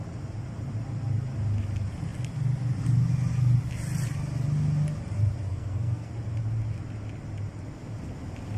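A low, wavering rumble that swells about halfway through, over faint crunching of a cat chewing dry kibble.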